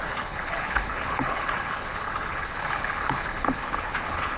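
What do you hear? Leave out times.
Choppy lake water lapping and slapping close to the microphone.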